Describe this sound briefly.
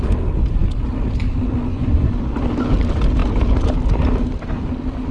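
Mountain bike riding singletrack, heard from a camera on the rider: steady wind and trail rumble with a constant hum, and scattered sharp clicks and rattles from the bike over the rough ground.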